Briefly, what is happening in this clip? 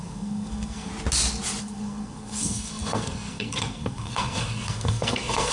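Irregular clicks, taps and scrapes of a pocket knife's flat tool being worked into the seam of a plastic remote-control case to pry its halves apart.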